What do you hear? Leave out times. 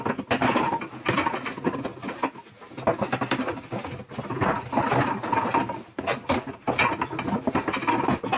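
A wooden drying-rack piece being fed onto and pushed along its wooden dowels: irregular wood-on-wood rubbing, scraping and clacking. The piece is a tight fit on the dowels.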